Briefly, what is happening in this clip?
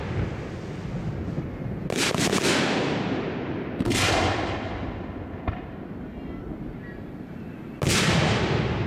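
Aerial firework shells bursting overhead: about seven loud booms at irregular intervals, each trailing off in a long rolling echo.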